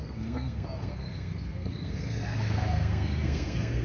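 Low rumble of a passing motor vehicle, growing louder from about halfway through, with faint distant voices.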